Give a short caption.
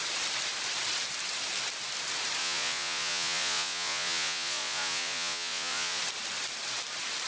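Heavy hailstorm: hailstones falling hard and hitting the ground and surrounding surfaces in a dense, steady din with no let-up.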